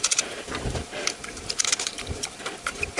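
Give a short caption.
Hands handling parts on top of a car engine: irregular clicks, taps and light rattles of small metal and plastic parts.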